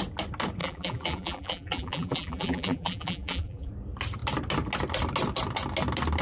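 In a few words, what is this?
egg beating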